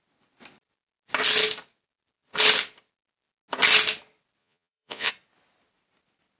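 Ratcheting hex driver turning the clamp bolt of down-tube shift levers on a steel bike frame: two light clicks, then three loud ratchet rasps about a second apart and a fainter one near the end.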